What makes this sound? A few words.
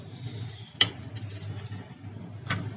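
handling noise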